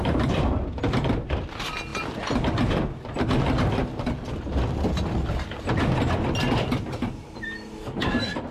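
Rear-loader garbage truck's hydraulic packer crushing a couch and bagged trash in the hopper: dense cracking and crunching over the truck's engine, with a steady hydraulic whine that comes and goes.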